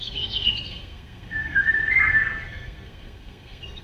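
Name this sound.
songbird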